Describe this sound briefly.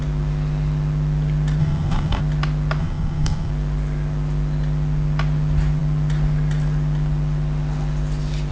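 A craft knife cutting thin card along a steel rule on a cutting mat, giving a scatter of small sharp clicks and scrapes over a steady low hum.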